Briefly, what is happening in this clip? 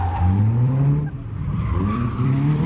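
Car engines revving up and falling back many times in quick succession, over a steady engine hum, as cars are driven hard.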